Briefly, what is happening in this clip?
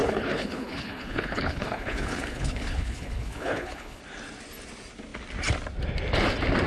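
Mountain bike riding fast down a dirt jump trail.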